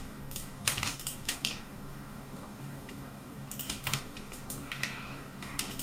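Keystrokes on a computer keyboard: short, irregular clusters of clicks as shortcut keys are pressed, over a faint steady low hum.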